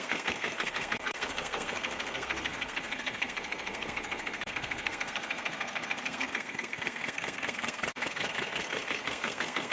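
Tractor engine running with a rapid, even chugging.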